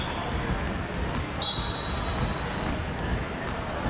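Indoor basketball game: many short, high-pitched squeaks from sneakers on the court floor, over a steady background of play and hall noise.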